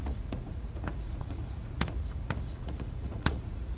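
Chalk writing on a blackboard: faint, irregular taps and scratches of the chalk stick as a heading is written out.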